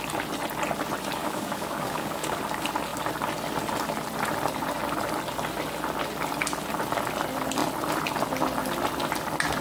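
Pork shoulder, potatoes and onions simmering in sauce in a roasting pan on a stovetop burner: a steady bubbling hiss with many small pops.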